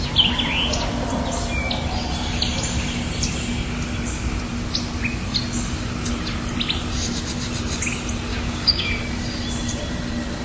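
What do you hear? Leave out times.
Several birds chirping and whistling in short, scattered calls, over a steady low hum and background noise.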